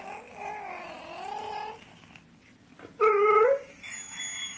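A dog vocalising: a long, wavering whine-like howl lasting about two seconds, then a short, louder cry about three seconds in whose pitch rises at the end.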